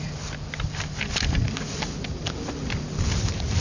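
Handling noises as men work a pole out of a caught alligator's mouth in the grass: scattered clicks and rustles, with one sharp click about one and a half seconds in, over a steady low hum.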